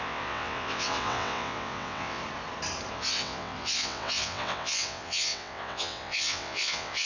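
Ratchet wrench on a socket extension clicking in short back-and-forth strokes, about two a second, starting around two and a half seconds in, as it undoes the last bolt holding the oil pickup pipe.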